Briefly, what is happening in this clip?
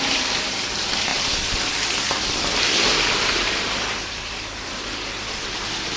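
Water gushing from a rug-cleaning wand onto a soaked wool rug and splashing on the tiled floor. It is a steady hiss that swells and eases as the wand is swept back and forth.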